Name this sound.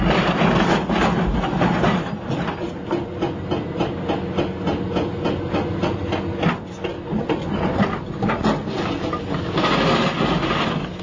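hydraulic breaker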